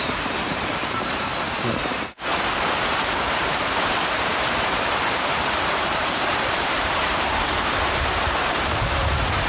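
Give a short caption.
Steady rain falling on shallow water and wet ground, an even hiss with no pattern.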